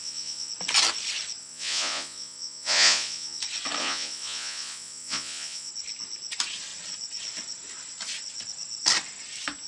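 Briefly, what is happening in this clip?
Insects chirring as a steady, high-pitched trill, with scattered short knocks or taps over it.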